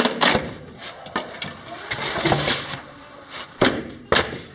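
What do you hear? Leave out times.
Slabs of expanded polystyrene (styrofoam) being handled and broken apart by hand: irregular crunching and squeaking with several sharp snaps.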